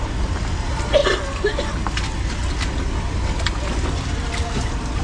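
A boat under way, its engine running with a steady low drone; faint voices come through briefly about a second in.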